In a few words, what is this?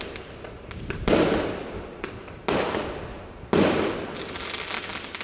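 fireworks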